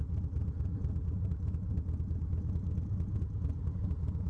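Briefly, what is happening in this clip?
Harley-Davidson Low Rider S V-twin engine running under way at road speed, heard from on the bike.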